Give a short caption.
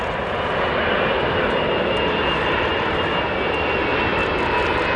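Airbus A380-861's four Engine Alliance GP7270 turbofans at landing-approach power as the jet passes low overhead.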